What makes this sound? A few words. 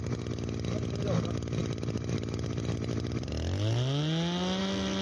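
brush cutter engine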